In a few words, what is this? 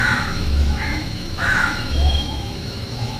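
background noise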